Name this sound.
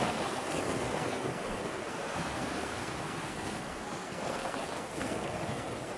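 waves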